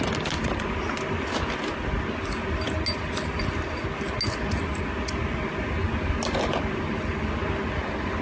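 Plastic spoon stirring dry hamster seed mix in a small ceramic bowl: scattered light clicks and rattles of seeds and spoon against the bowl, the sharpest about halfway through, over a steady background hum.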